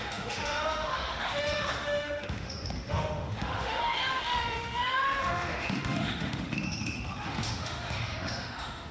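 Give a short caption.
Basketball game in a large gym: voices shouting and calling out over a basketball bouncing on the hardwood court, all echoing in the hall.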